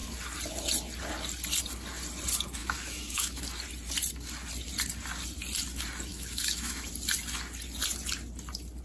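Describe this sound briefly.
Rinsing rice by hand in a bowl at the sink: a few clicks and rustles of dry rice.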